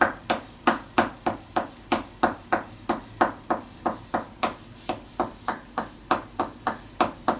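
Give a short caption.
Tok Sen therapy.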